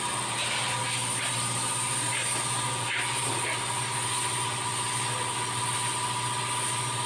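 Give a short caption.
Compressed-air paint spray gun hissing in short bursts as paint is sprayed onto a car panel, over a steady low machine hum.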